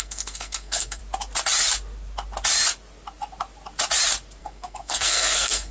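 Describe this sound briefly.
Handling noises from a vacuum cleaner motor being taken apart by hand.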